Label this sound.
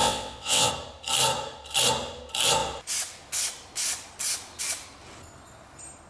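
hand tool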